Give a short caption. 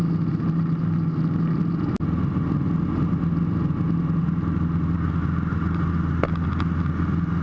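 Light aircraft's piston engine and propeller droning steadily in cruise, heard inside the cockpit.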